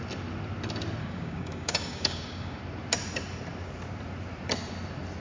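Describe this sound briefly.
Ratcheting wrench tightening a bolt on a seat-rail bracket, with scattered sharp metallic clicks.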